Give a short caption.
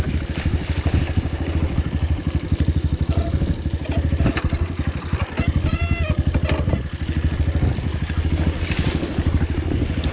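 Trail motorcycle engine running hard.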